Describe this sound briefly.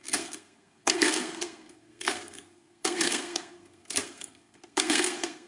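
Hamann Delta electrically driven mechanical calculator at work.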